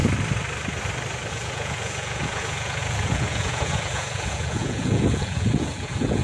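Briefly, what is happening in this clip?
Compact VST Shakti tractor's diesel engine running steadily while driving a rear-mounted air-blast sprayer's fan, the hum mixed with the rush of the blower.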